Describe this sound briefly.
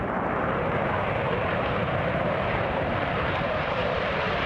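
F-16D fighter jet engine running at high power as the jet climbs away, a loud steady rushing noise.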